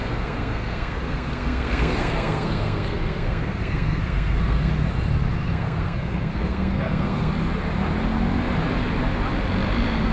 Liaoning St., Zhongshan Dist. - in the streets
Traffic Sound, Walking in the streets, Various shops sound
Taipei City, Taiwan, 2 May 2014, 12:06